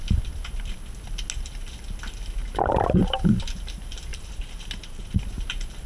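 Underwater ambience picked up by a diver's camera: a low rumble with scattered crackling clicks, and a short bubbling gurgle about three seconds in.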